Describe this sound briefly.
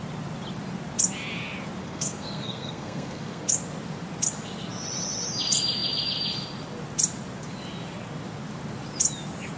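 Looped background track of bird chirps with a short buzzy trill.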